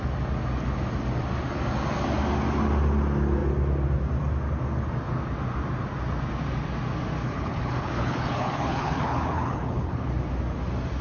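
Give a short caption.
Street traffic.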